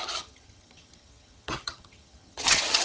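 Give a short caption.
Paper liner inside a cardboard cornstarch box crinkling as it is pulled open, in two bursts of rustling with a single knock between them.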